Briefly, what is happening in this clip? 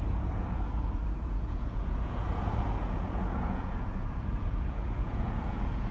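Steady low rumble of a car driving slowly in traffic: engine and road noise.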